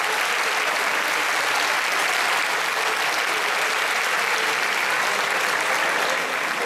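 Large audience applauding with dense, steady clapping that eases slightly near the end.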